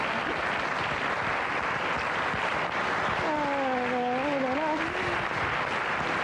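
Studio audience applauding steadily. About three and a half seconds in, a single voice calls out briefly over the clapping.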